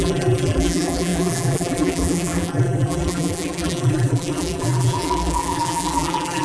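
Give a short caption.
Shower water running, a steady hiss of spray.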